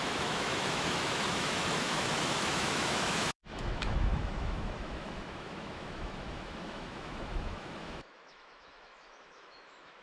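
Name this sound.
waterfall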